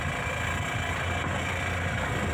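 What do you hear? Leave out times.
Heavy construction machinery's diesel engines running.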